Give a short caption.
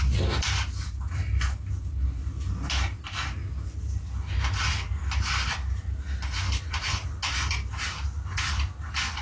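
Kitchen knife cutting raw potato held in the hand over a pan.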